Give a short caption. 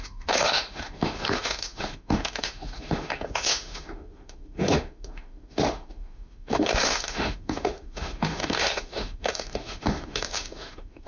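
Thick slime being pressed, stretched and squeezed by hand: sticky crackling and tearing sounds in irregular clusters, with short quiet gaps between.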